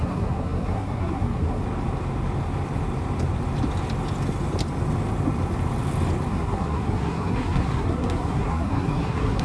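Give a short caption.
Car driving on a tarred road, heard from inside the cabin: steady engine and tyre noise.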